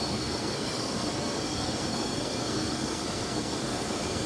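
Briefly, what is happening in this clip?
Steady flight-deck noise of a Boeing 737-200 in descent: the drone of its Pratt & Whitney JT8D-17A turbofans and the rush of air around the cockpit, with several thin, steady high-pitched whines on top.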